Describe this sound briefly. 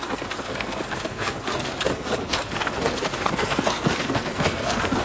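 Many running feet pounding on a dirt track: a group of men running together, a dense, uneven patter of footfalls.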